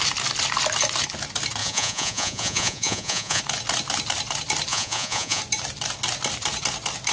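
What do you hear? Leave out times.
Wire balloon whisk beating egg whites thinned with hot water in a ceramic bowl.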